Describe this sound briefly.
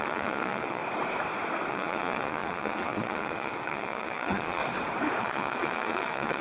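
Wind and choppy sea water rushing around a sit-on-top kayak's bow, heard through a camcorder's waterproof housing.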